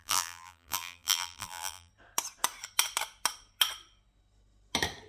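Metal spoon clinking and scraping against a white ceramic bowl while yogurt is scraped out, a quick run of about a dozen ringing clinks, roughly three a second, that stops about three and a half seconds in, followed by a softer scrape.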